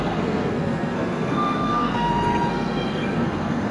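Steady noise of a railway platform beside a standing passenger train, with a few faint brief tones about halfway through.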